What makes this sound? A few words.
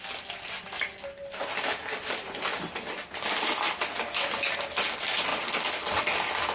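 snack wrapper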